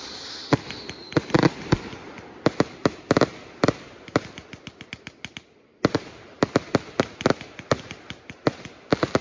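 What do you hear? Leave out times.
A 180-shot "Under Lock & Key" fireworks cake firing shot after shot in rapid succession.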